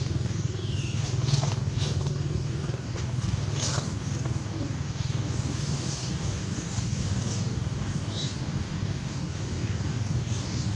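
Steady low outdoor rumble, like a motor running nearby. A few short, high, falling chirps sound over it, along with a couple of brief rustles in dry leaves.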